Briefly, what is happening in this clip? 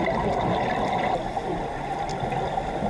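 Scuba diver breathing through a regulator, heard underwater: short hissing inhalations that start and stop sharply, with bubbling exhalations between them.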